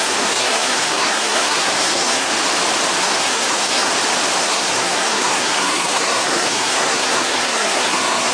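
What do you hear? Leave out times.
Mountain stream cascading over granite boulders: a steady, loud rush of white water that never lets up.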